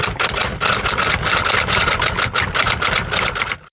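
Typewriter keys clacking in fast runs of several strikes a second, broken by short pauses. The strikes stop shortly before the end.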